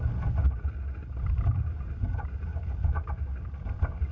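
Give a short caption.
F18 sailing catamaran running fast through chop: heavy wind rumble on the boat-mounted camera's microphone over the rush and hiss of the hulls and spray cutting through the water. The sound is loud and continuous, rising and falling with the gusts and waves.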